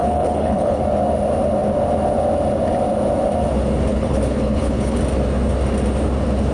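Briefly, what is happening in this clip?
ČD class 842 diesel railcar running at speed, its engine drone and wheel-on-rail noise heard from the driver's cab.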